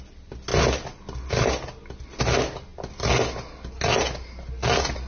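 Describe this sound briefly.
Kitchen knife dicing an onion on a plastic cutting board.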